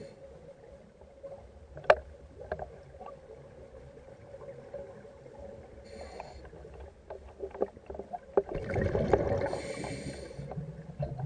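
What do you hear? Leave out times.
Ambient sound-art soundscape.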